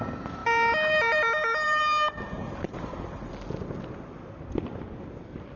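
Police car siren sounding in loud short blasts of stepped, jumping tones, breaking off a little over two seconds in. Then street noise with a few scattered firework bangs.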